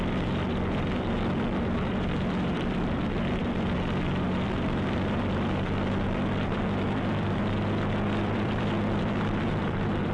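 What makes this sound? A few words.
motorcycle engine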